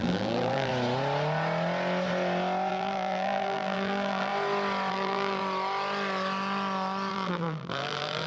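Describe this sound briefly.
Engines of modified Suzuki Vitara 4x4s on big mud tyres revving hard under load as they climb a mud track.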